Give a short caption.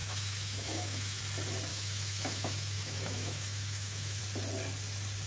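Boiled black chickpeas and ground spices sizzling in oil in a frying pan while a spatula stirs them, scraping and knocking lightly against the pan.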